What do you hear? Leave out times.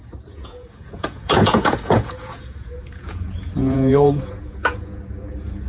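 Scattered clicks and clatter of hand tools and plastic mower parts being handled while a mower's fuel filter is taken out.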